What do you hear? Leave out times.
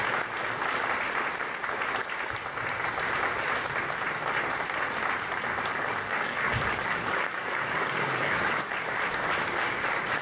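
A concert audience applauding steadily and loudly.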